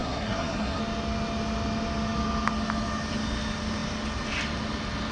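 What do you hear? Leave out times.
Steady machine hum from a variable-frequency drive cabinet, with several high whining tones over a low rumble.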